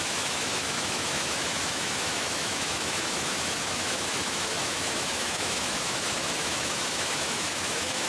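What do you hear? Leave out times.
Waterfall cascading over rock ledges close by: a steady, loud rush of falling water.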